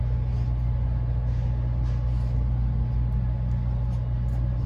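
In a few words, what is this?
dog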